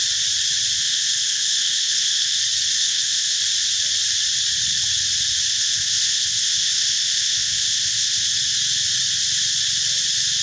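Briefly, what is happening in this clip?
Steady, high-pitched chorus of insects, an unbroken drone that does not change.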